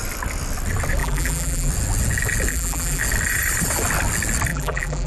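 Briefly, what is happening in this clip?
Steady wind and water noise on an open fishing boat: a low rumble with a faint hiss.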